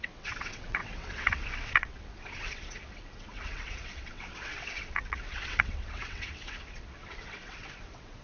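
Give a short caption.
Shallow water in a flooded mine passage splashing and sloshing irregularly as someone crawls through it.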